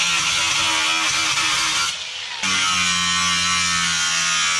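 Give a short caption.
Angle grinder with a thin cut-off wheel cutting the sheet-steel cover of a breaker panel.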